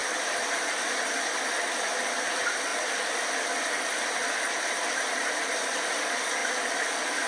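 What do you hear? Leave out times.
Shower running: an even, unbroken hiss of falling water spray.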